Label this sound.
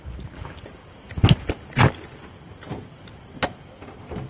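door handling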